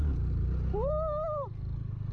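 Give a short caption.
TVS Apache motorcycle's single-cylinder engine running under load as it climbs a steep dirt hillside.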